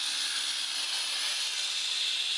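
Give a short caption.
Handheld angle grinder cutting into a concrete floor, a steady grinding noise that does not let up.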